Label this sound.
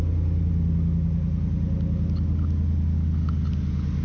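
truck engine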